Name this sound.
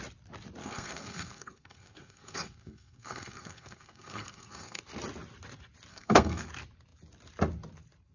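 miter saw, wood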